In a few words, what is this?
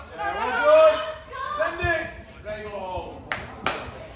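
shouting players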